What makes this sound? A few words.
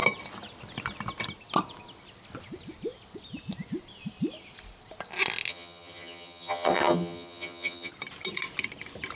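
utensils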